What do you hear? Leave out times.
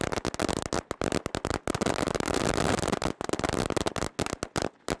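A 1000-cracker firecracker string (hazaar wali ladi) going off.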